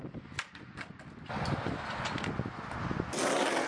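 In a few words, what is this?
skateboard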